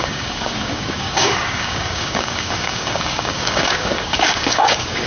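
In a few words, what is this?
tailgate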